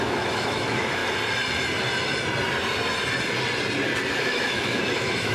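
Passenger coaches of a train passing close by at speed: a loud, steady rush of wheels on rails.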